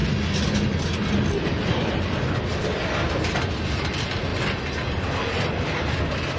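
Freight train boxcars rolling past close by: a steady rumble of steel wheels on rail, with frequent clicks and clatter throughout.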